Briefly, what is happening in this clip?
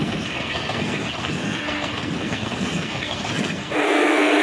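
Passenger train hauled by an electric locomotive passing close by, with a rumble and the clatter of wheels on the rails.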